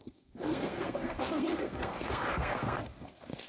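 Zipper of a soft fabric utensil case being pulled open in one long rasp lasting about two and a half seconds, after a sharp click at the start.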